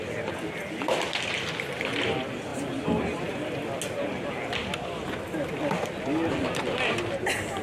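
Background chatter of voices around a baseball field, with a sharp pop about half a second in as a pitched baseball smacks into the catcher's mitt, and another sharp pop about five and a half seconds in.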